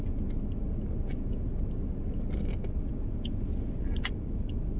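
Steady low hum inside a parked car's cabin, with small clicks and mouth sounds from someone tasting ice cream off a plastic spoon, and one sharper click about four seconds in.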